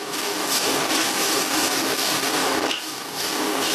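Grated coconut and fried pirandai (adamant creeper) stems being stirred with a wooden spatula in a stainless-steel pan: a steady frying hiss with the scrape of the spatula, dipping briefly about three seconds in.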